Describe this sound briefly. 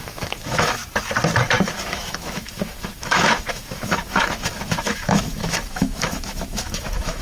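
Irregular scraping and rubbing with scattered knocks as clay is scraped and handled in a plastic bucket.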